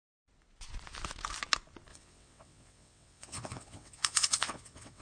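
Crunching, crumpling noises in two rough bursts, ending in a quick run of sharp crackles.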